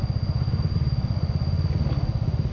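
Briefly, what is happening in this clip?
Honda scooter's single-cylinder engine running steadily as it is ridden along, with road and wind noise.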